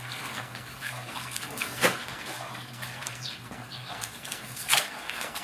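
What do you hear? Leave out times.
Water sloshing and splashing as brined napa cabbage halves are rinsed by hand in plastic tubs of water.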